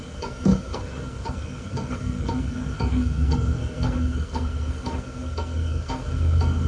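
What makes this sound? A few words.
ticking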